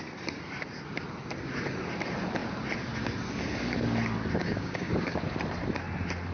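Running footsteps on a concrete sidewalk, a quick even beat of about three strides a second. A low steady hum grows louder about halfway through.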